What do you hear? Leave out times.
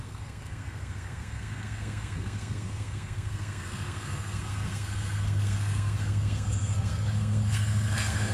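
Europorte Vossloh G1000 diesel-hydraulic locomotive approaching with a train of tank wagons, its engine running with a low steady hum that grows louder.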